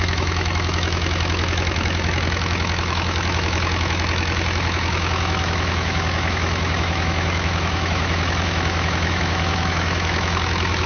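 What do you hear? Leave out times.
Diesel engine running steadily at constant speed, driving a BDW 8 vacuum compressor on a cement tanker.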